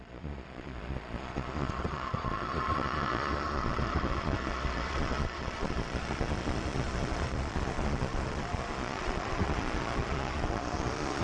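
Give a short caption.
Ford Focus RS's 2.3-litre turbocharged four-cylinder EcoBoost engine running loaded on a chassis dyno, heard from the open engine bay, with dense engine and air noise.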